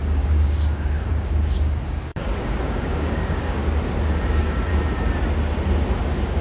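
Steady low rumble of a diesel railcar idling in a rail yard, with small birds chirping a few times. After a cut about two seconds in, the rumble goes on with faint, high, drawn-out tones.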